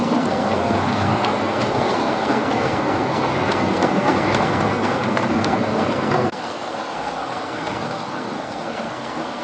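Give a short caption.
OO-gauge model steam locomotives running on the layout's track: a steady whirr of the small electric motors with wheels rattling over the rails.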